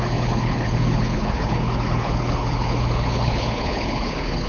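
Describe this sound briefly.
CrossCountry Class 170 Turbostar diesel multiple unit running along the platform, its underfloor diesel engines humming steadily with wheel and rail noise.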